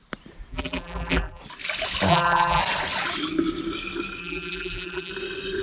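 Water pouring from a fountain's metal spout into a small plastic bottle, with a faintly rising tone as the bottle fills. It starts about one and a half seconds in, after a near-silent stretch with a few clicks.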